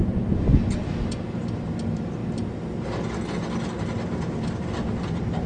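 Diesel semi-truck engine idling, a steady low hum, with scattered sharp ticks and clicks over it.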